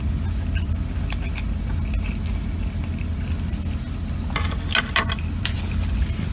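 Steady low hum in a semi-truck cab with faint small eating sounds. About four and a half seconds in, two sharp clicks come a moment apart, as a plastic spoon knocks against a plastic takeout container.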